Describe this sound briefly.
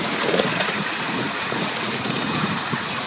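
A 5-inch gauge live steam model locomotive of an LNER Peppercorn A1 hissing steadily as steam escapes, with a few light clicks.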